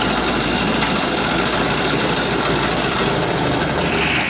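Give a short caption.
Hand-held gouge cutting into a wooden disc spinning on a wood lathe: a loud, rough scraping hiss of the cut over the lathe's motor.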